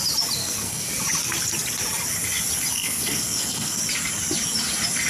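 Outdoor ambience with scattered short bird chirps over a steady low rustle.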